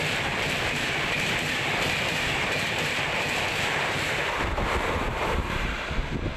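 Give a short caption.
Express train's passenger coaches passing a station platform at about 130 km/h: a steady loud rush and hiss of steel wheels on rail, with some clatter over the rail joints.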